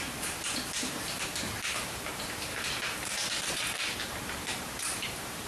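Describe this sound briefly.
Plastic candy bag crinkling as it is handled and gummies are taken out: a string of short, irregular crackles.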